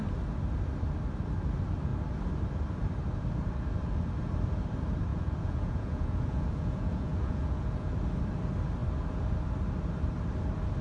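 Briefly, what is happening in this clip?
Seat Leon Mk3's 1.2 TSI turbocharged four-cylinder petrol engine heard from inside the cabin, pulling at full throttle in sixth gear at about 5,000 rpm. It runs as a steady drone under heavy wind and road noise, its pitch creeping up only slowly as the car gains speed near its top end.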